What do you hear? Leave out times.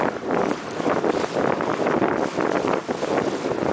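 Wind buffeting a handheld camera's microphone: loud rumbling noise that comes in uneven gusts.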